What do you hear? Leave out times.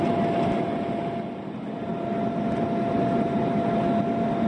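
Airliner cabin noise in flight, heard at a window seat over the wing: a steady roar of engines and airflow with a thin, steady whine.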